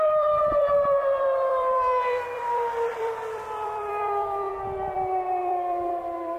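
Federal Signal 2001-DC rotating electromechanical outdoor warning siren winding down, its single tone falling steadily in pitch.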